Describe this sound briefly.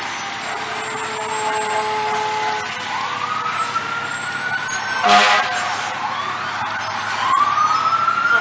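Fire truck sirens winding up.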